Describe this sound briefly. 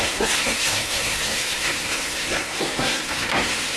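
Handheld whiteboard eraser wiping across a whiteboard: a steady soft rubbing, with a few slightly louder strokes.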